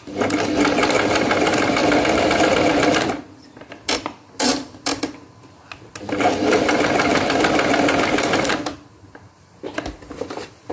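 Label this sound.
sewing machine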